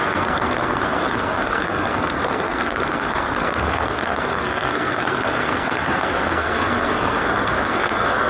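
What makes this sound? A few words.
rain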